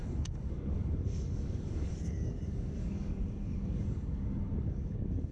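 Steady low wind rumble buffeting the microphone, with two sharp clicks, about half a second in and near the end.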